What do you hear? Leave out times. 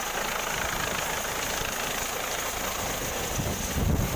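Airbus H135 (EC135) helicopter's engines and rotors running as it comes down over the helipad to land.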